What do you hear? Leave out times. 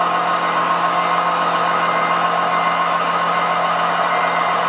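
Steady engine-like drone from RC model construction machines.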